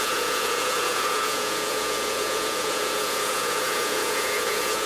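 Belt grinder running with a hardened O1 tool-steel piece pressed against the belt, a steady hiss with a steady motor whine. The steel is being ground to bright spots so that the temper colours will show.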